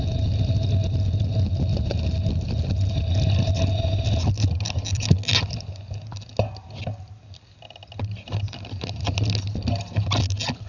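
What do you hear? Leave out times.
Wind and tyre rumble on a bike-mounted camera while riding.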